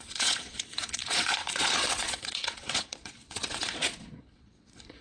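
Foil wrapper of a Panini Phoenix football card pack crinkling and tearing as it is opened and the cards are pulled out: a dense crackle for about four seconds that then stops.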